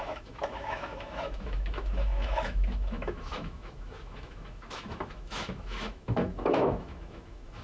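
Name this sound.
pencil and tools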